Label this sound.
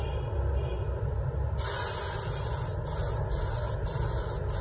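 spray gun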